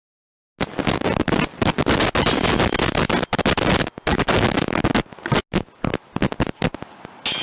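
Loud, dense crackling noise that starts suddenly about a second in and breaks up into separate crackles after about five seconds.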